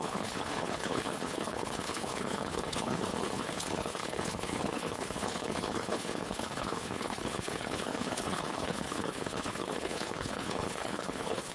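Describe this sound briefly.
Heavy rain falling steadily, pattering densely on a clear plastic tarp shelter and the wet ground around it.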